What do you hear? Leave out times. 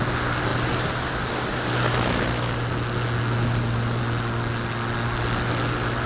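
A Parkzone Radian's Firepower 10 electric motor drives its propeller under power: a steady drone that steps up slightly in pitch a few times. Wind rushes over the onboard camera, with occasional gusts.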